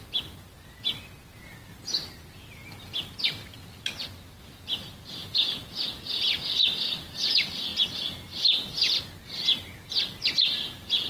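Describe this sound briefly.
A bird calling over and over.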